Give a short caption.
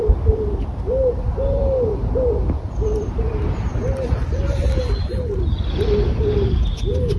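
Pigeon cooing: a faint, repeated run of soft, low hooting notes, some drawn out longer than others.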